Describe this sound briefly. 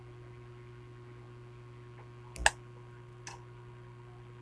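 Steady low electrical hum.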